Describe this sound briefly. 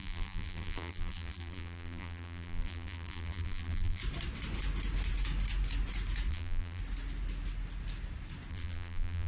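Small makeup brush sweeping powder blush onto the cheek.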